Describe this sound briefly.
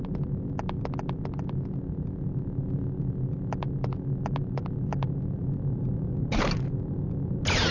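Steady electric lightsaber hum with scattered faint clicks.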